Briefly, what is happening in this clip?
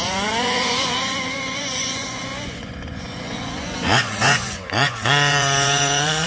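Small two-stroke engine of a 1/5-scale gas RC car revving up and down as it runs.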